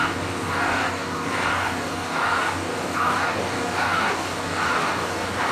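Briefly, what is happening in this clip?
Engine of a heavy hydraulic grab rig running steadily with a deep hum.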